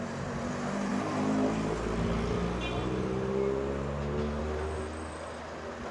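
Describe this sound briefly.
Cars driving past one after another on a street.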